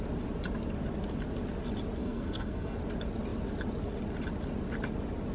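A person chewing a mouthful of chili cheese dog, making small soft mouth clicks scattered through the chewing, over a steady low hum.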